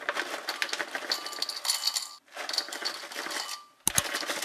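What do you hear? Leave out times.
Kitchen prep sounds.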